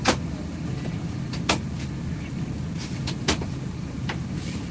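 Steady low rumble of an airliner cabin on the ground, with a few sharp clicks a second or two apart.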